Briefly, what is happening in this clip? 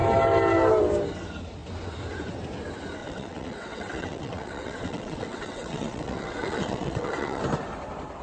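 Amtrak GE P42DC diesel locomotive sounding its air horn for the grade crossing.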